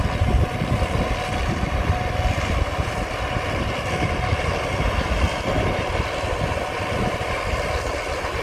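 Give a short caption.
Gleaner S77 combine harvester running while picking up swathed oats: a steady machine drone with a constant whine, growing louder as the combine draws near.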